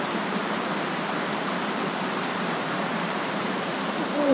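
Steady rush of water from a small creek cascade. Near the end comes a brief, louder sound that falls in pitch.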